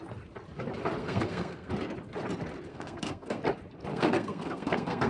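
Footsteps of several people walking on the boards of a floating marina pontoon, with indistinct men's voices.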